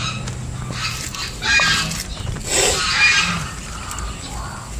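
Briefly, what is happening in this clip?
Domestic fowl calling in the background.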